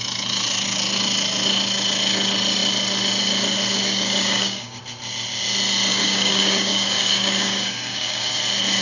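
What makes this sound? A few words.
wood lathe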